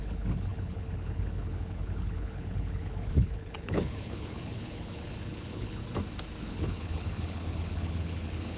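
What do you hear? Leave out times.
Hyundai Porter truck's 2.5-litre four-cylinder diesel engine idling with a steady low rumble. A few sharp clicks or knocks stand out.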